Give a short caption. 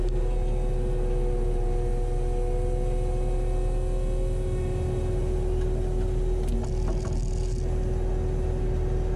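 Kubota SVL95 compact track loader's diesel engine running steadily under load, driving a Promac HSM60 drum mulcher through brush, heard from inside the cab, with a steady whine over the engine drone. A few brief clicks of debris striking the machine.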